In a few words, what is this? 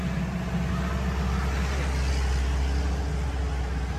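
jeep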